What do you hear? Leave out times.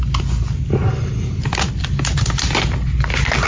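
Plastic parts bag being opened and crinkled in the hands, an irregular run of short crackles and rustles.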